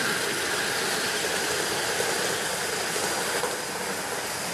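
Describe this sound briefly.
Gauge 1 model train running on the track: a steady, dense mechanical running noise of wheels and engine. The sound changes abruptly a few times.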